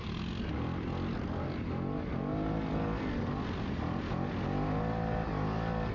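Segway Snarler ATV's 570 single-cylinder engine revving up and down under throttle on a trail, its pitch climbing and falling several times.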